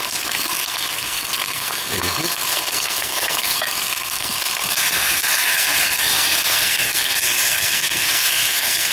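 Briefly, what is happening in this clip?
Catfish pieces frying in butter in a pan over a campfire, sizzling steadily with scattered sharp crackles and clicks.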